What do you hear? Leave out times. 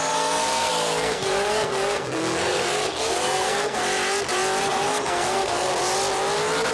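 Supercharged burnout car's engine held hard against the rev limiter, its pitch wavering up and down, over the continuous screech of spinning rear tyres.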